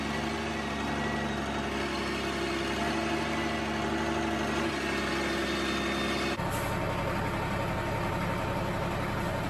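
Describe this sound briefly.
Diesel engine of a 1983 Kenworth K100 cabover truck running steadily as the truck is backed into a shop.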